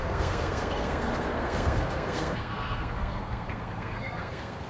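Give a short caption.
Outdoor background of a steady low rumble on the microphone.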